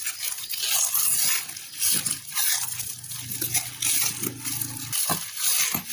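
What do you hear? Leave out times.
Hands in disposable plastic gloves rolling and pressing a bamboo rolling mat around a kimbap roll: irregular crinkling of the plastic gloves with light clicks and rustles of the bamboo slats.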